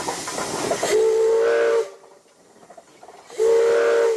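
The steam whistle of a 1915 Baldwin 0-6-2T locomotive gives two short blasts, one about a second in and one near the end, each lasting under a second. Before the first blast, steam hisses.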